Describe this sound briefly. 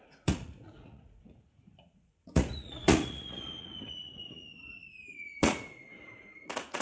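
Fireworks display: sharp bangs of shells bursting, often two or three in quick succession.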